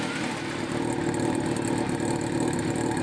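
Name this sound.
motorcycle engine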